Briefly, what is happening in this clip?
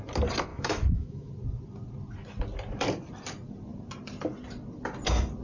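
Hotel room door being unlocked and opened, with a run of clicks and knocks from the lock, latch and handle.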